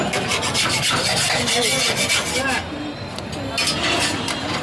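A cloth scrubbed across a hot griddle pan in quick, repeated rasping strokes, with a short pause about three seconds in before the strokes start again.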